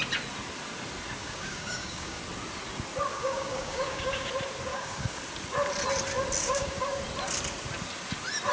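Birds calling faintly: three runs of rapid, evenly repeated calls, each run lasting about two seconds, starting about three seconds in, with thin high chirps scattered between them.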